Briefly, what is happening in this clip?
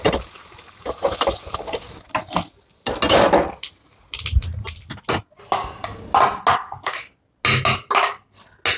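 Frying in a steel kadai: oil sizzling around the ingredients, with a spatula scraping and knocking against the pan in irregular bursts.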